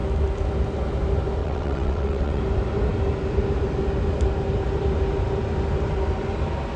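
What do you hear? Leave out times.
Green Mountain Grill pellet grill running, a steady low rumble with a faint hum from its fan.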